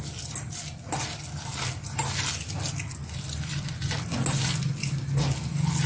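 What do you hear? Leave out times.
Bare hands mashing and mixing a boiled-potato, onion and capsicum stuffing in a steel bowl: soft squishing with irregular small scrapes and taps of fingers against the metal, over a steady low hum.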